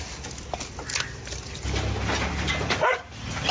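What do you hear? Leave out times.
Stray dog barking.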